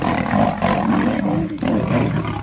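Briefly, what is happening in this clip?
Big cats fighting, roaring almost without pause, with a few short breaks.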